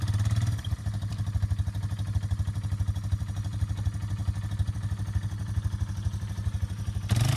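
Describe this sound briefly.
ATV engine running just after a cold start.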